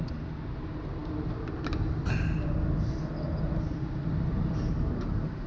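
Steady low rumble and hum of a car ferry's machinery on the enclosed car deck. A few sharp clicks come just before one and a half seconds in, and a brief hiss with a tone follows about half a second later.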